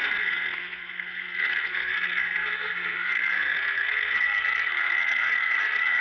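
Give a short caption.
Sportsman race car's engine running as the car rolls slowly, heard from inside the cockpit.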